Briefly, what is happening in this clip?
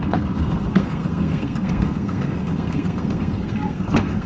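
Miniature railway shunter locomotive's engine running with a steady hum as it trundles slowly along the track. Scattered sharp clicks and knocks come from running over the track.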